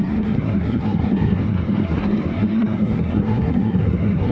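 Vehicle engine running steadily with road rumble: a constant low hum that holds the same pitch throughout.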